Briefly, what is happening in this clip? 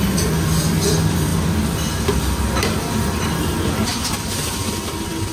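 Busy kitchen at a live pasta station: a steady low rumble, with a few light clinks of metal utensils against pans as a chef cooks pasta in a pan.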